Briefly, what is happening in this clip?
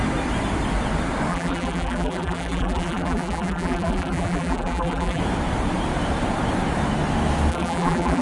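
Steady city street traffic noise: cars and buses passing on a wet road.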